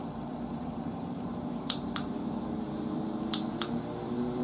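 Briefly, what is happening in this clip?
Button clicks on a GO Fan Flip handheld rechargeable fan.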